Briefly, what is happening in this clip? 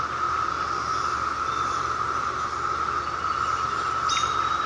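A chorus of many cicadas singing together as one steady, unbroken high drone.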